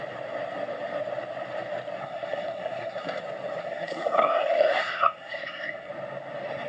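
Chevrolet V8 muscle-car engines running steadily. About three and a half seconds in, one engine revs hard and rises in pitch for about a second, then the sound cuts off abruptly.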